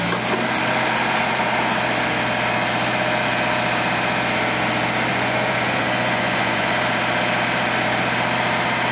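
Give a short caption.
Liebherr 924 wheeled excavator's diesel engine running steadily with a low hum while the boom and arm are worked.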